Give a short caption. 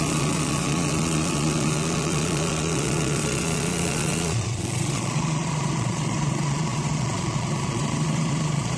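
Small motorcycle engine of a tricycle (motorcycle with sidecar) running steadily under way, with the hiss of tyres on a wet road.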